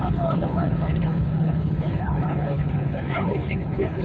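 Tour bus engine running steadily, a low hum heard from inside the cabin, with passengers talking faintly over it.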